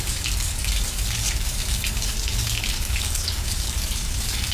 The river Alzette was covered in the 1910s in order to create a new city center on top of it. 100m west the river comes out from the underground, flowing in a concrete canal. Water inflow from a nearby pond.
(Sony PCM D50, Primo EM272)